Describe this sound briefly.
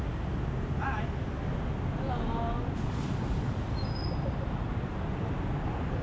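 Street traffic of motorbikes and cars running steadily close by, a dense low engine rumble.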